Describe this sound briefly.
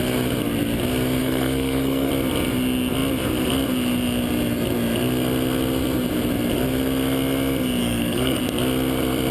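Dirt bike engine running hard on a trail, its pitch rising and falling over and over as the throttle is opened and closed.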